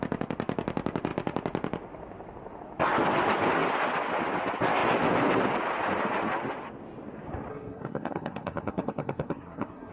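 Automatic machine-gun fire in long bursts. First comes a rapid, evenly spaced burst of well over a dozen shots a second lasting about two seconds. About two and a half seconds in, a louder continuous ripping roar of fire follows and runs for about four seconds. Another fast burst of shots comes near the end.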